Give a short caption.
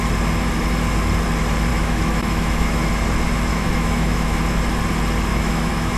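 A steady, low machine-like drone holding several steady tones, its loudness flickering rapidly.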